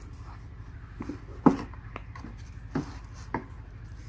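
A handful of light wooden knocks and taps as two cut-out wooden panels are handled and set against each other, the sharpest about one and a half seconds in.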